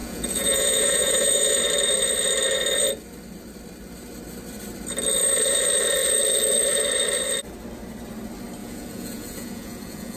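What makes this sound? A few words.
bench grinder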